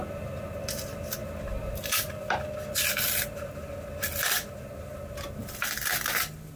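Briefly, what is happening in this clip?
Thick green skin being torn off unripe plantains by hand.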